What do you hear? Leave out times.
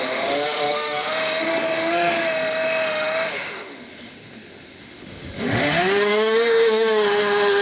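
Two-stroke chainsaw cutting into the trunk of a rotting oak, its engine pitch rising and sagging under load in three spells of cutting with quieter idling between.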